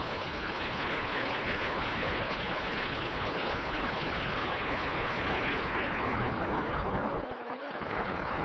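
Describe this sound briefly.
Loud rushing airflow over the onboard camera's microphone on an RC P-47 in flight, with a faint steady whine from its electric motor and propeller.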